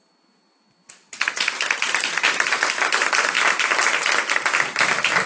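People applauding with many quick, separate hand claps, starting about one and a half seconds in after a short silence as a small ensemble piece ends.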